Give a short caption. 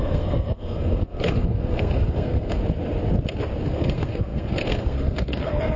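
Honda GoldWing GL1500 flat-six engine running as the bike rolls over a gravel dirt track, with a loud, continuous rumble and crunch of tyres on loose stones.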